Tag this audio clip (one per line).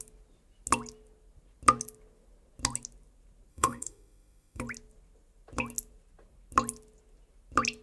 water
tap
drip
sink
liquid
dripping